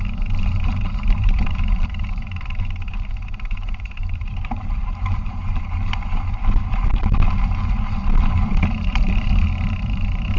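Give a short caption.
Wind buffeting a handlebar-mounted camera's microphone while a 29-inch mountain bike is ridden along a dirt track, with its tyres rolling over the ground. It is a loud, steady rumble.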